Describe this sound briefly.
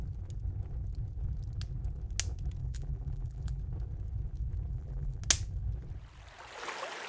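Wood fire crackling and popping in a fireplace over a low rumble of flames.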